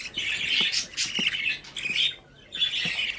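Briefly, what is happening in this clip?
Budgerigar chick's food-begging calls while being syringe-fed.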